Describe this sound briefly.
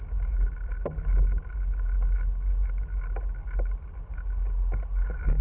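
Wind buffeting the microphone and the rattle and jolts of a moving bicycle on rough, patched asphalt.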